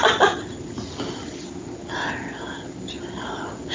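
A woman's soft laughter trailing off in a few short breathy bursts in the first half-second, then a faint whispered murmur and breathing about two seconds in, in a quiet small room.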